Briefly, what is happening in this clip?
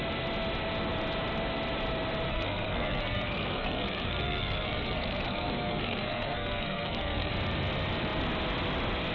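Brushless motors and propellers of an Eachine Racer 250 FPV quadcopter in flight, a steady whine that wavers slightly in pitch with throttle, heard over the analog video link's audio with heavy hiss.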